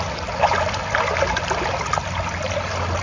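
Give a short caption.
Steady rush of shallow water flowing through a flooded rice field, with scattered short clicks over it.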